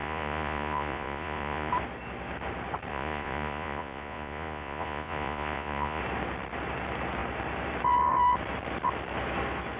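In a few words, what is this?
shortwave radio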